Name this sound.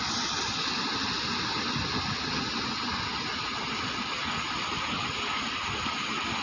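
waterfall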